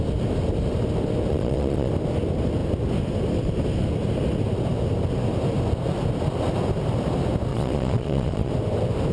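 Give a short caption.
Subaru Impreza 2.5i's flat-four engine running hard, heard from inside the car under heavy road and wind noise.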